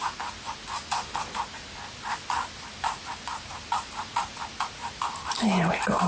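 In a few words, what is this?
paintbrush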